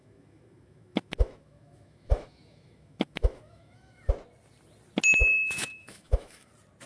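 A series of sharp, irregular knocks and clicks, roughly one every second, with a brief metallic ring after a knock about four and a half seconds in.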